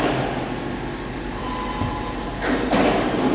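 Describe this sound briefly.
Overhead hoist lifting a ship cooler tube bundle out of a foaming acid cleaning bath.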